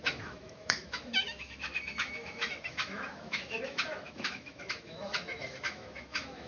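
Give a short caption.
Caged black francolin calling.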